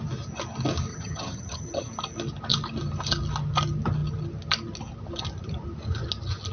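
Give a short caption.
Close-miked eating by hand: wet chewing and mouth sounds, fingers squelching rice into curry gravy, and crisp fried crackers crunching, as a stream of short clicks and snaps.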